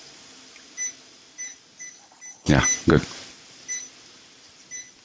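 Patient monitor in a cardiac cath lab giving short, faint high beeps, about seven of them, unevenly spaced half a second to a second apart, the pulse tones of the patient's heartbeat. A brief spoken word or two breaks in near the middle.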